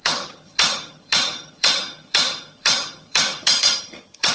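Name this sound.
hammer on anvil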